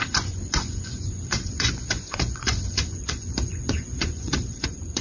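Short machete blade chopping and scraping weeds out of the soil of a chili bed, a quick, even run of sharp strokes about three a second.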